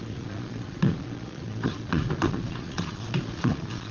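Metal fork clicking and scraping against a plastic food container while stirring noodles: a string of faint, irregular clicks from about a second in.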